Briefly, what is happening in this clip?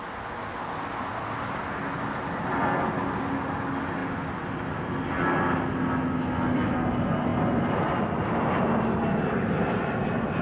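Distant jet engines of a Boeing C-17 Globemaster III landing.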